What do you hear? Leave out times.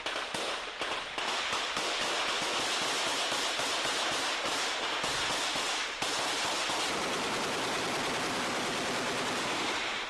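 Heavy, continuous automatic gunfire in a firefight: rapid shots from automatic weapons, close together and overlapping.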